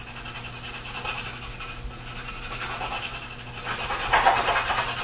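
Stockmar beeswax stick crayon scratching back and forth on paper in quick strokes, faint at first and louder from about three and a half seconds in.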